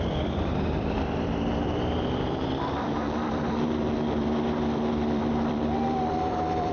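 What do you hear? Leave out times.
An engine running.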